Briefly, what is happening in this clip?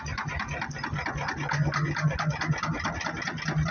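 Large antique stationary engine with twin spoked flywheels running steadily: a fast, even mechanical clatter over a low pulsing hum.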